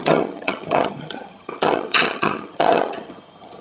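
Metal screws and a screwdriver clicking and tapping against the plastic rear cover of an LED TV as the screws are set down into their deep screw channels: a run of about eight sharp, irregular clicks.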